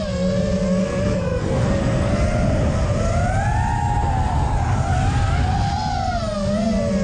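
Eachine Falcon 250 racing quadcopter's brushless motors and propellers whining as it flies. The pitch rises and falls with the throttle: it dips about a second in, climbs to its highest about three and a half seconds in, and dips again near the end. A heavy low rumble runs underneath.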